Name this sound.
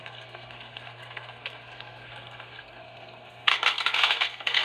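pebbles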